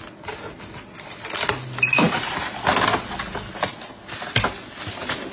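Plastic cling wrap crinkling and rustling as it is pulled from its box and handled, in irregular crackles and scratchy rustles.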